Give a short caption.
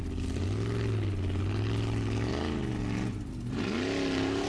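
Formula Offroad racing buggy engine at high revs, working under load up a steep dirt hill.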